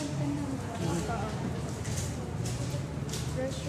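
Many young people talking at once in a loud, steady chatter, with no single voice standing out.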